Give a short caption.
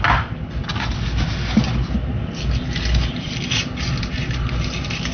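Hands handling a plastic packaging tray and small camera accessories.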